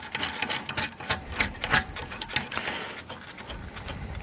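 Steel nut being turned by hand along a threaded rod of a 3D printer frame and snugged up: a quick, irregular run of small metallic clicks and ticks that thins out toward the end.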